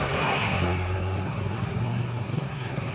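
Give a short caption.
Motorcycle engine running steadily at low speed in slow traffic, heard from the rider's seat.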